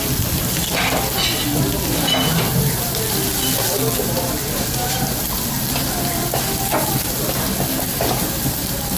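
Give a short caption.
Lamb steak sizzling steadily on a domed cast-iron Genghis Khan grill. A few sharp metallic clicks come from the tongs and scissors knocking against the grill.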